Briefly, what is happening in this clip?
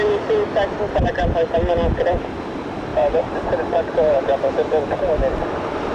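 Jet airliner engines running as the plane rolls along the runway.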